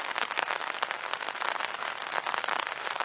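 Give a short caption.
Steady rain falling, a faint dense patter of fine drops.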